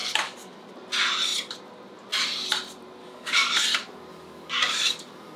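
A spoon scraping around the inside of a stainless steel pot as meat sauce is stirred, with a rasping stroke about once a second, six strokes in all.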